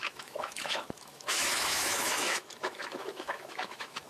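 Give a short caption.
Close-miked eating sounds of spicy instant noodles.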